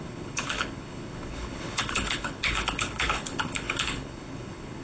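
Computer keyboard typing: a few keystrokes about half a second in, then a quick run of about a dozen keystrokes as a search term is typed.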